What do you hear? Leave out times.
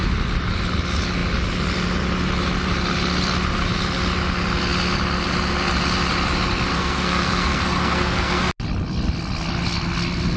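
John Deere 7810 tractor's six-cylinder diesel running steadily under load while pulling a 6 m spring-tine cultivator through the soil.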